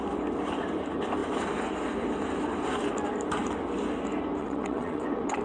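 Close-miked chewing of French bread and mashed beans over a steady background noise, with two sharp clicks, one about three and a half seconds in and one near the end.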